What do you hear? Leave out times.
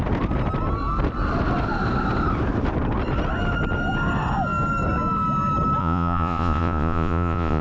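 Wind rushing over the microphone and the rumble of the Blue Fire coaster train running through its inversions.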